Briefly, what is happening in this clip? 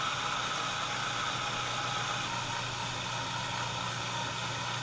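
A salvaged washing machine induction motor with a two-speed centrifugal clutch starts and runs with a steady electric hum and whir.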